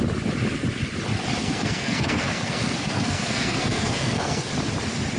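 Lake waves breaking and washing up on the shore, with strong wind rumbling on the microphone.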